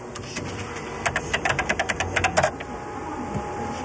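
Keys on a computer terminal's keyboard being typed: a quick, irregular run of about a dozen clicks, starting about a second in and lasting about a second and a half.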